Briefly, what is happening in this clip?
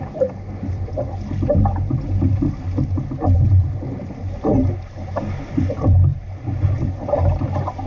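Water sloshing and slapping irregularly against the hull of an outrigger sailing canoe under way, over a steady low rumble of wind on the microphone.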